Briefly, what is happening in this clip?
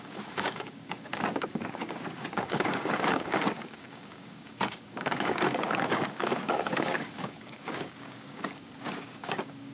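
Paper takeaway bag and thin plastic bag rustling and crinkling as hands rummage through them, in irregular bursts with short pauses between. A faint steady hum runs underneath.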